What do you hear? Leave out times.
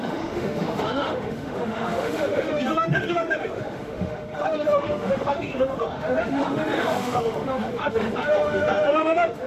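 Many people talking at once, a steady crowd chatter of overlapping voices.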